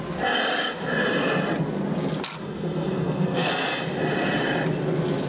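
Old Deutz stationary gas engine turning over slowly: a hissing puff about every three seconds, each followed by a sharp click, over a steady low hum.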